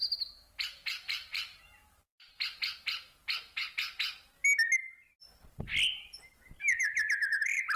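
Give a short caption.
White-rumped shama (murai batu) singing: a varied run of loud whistled phrases, sliding notes and quick chattering trills.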